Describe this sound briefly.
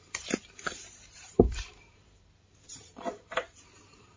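Paper pages of a spiral-bound notebook being flipped and handled.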